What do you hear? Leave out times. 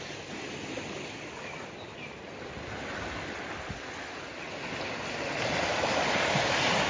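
Small waves from a calm sea washing onto a sandy shore.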